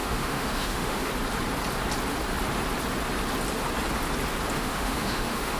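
A steady, even hiss like light rain falling, with a few faint ticks.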